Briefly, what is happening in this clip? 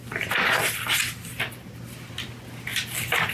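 Stiff paper envelope rustling and scraping as it is handled and a card is slid out, in several short bursts with pauses between them.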